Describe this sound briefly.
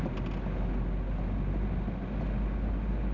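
Car driving on a wet road, heard from inside the cabin: steady engine hum with tyre and road noise.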